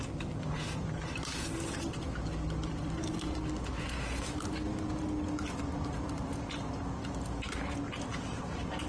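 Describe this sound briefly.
Close-miked eating: wooden chopsticks clicking against a ceramic rice bowl again and again while rice and braised pork are chewed, over a low wavering tone underneath.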